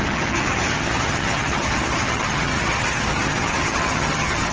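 Dump truck's diesel engine idling steadily: a low rumble under an even hiss.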